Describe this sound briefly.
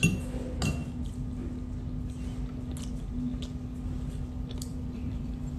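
Spoon and fork clinking and scraping against a plate while eating.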